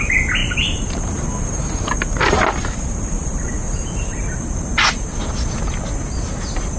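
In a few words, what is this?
blade cutting paper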